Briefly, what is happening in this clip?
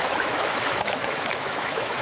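Shallow stream rushing over stones, a steady babble of running water.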